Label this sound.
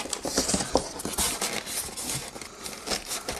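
plastic packaging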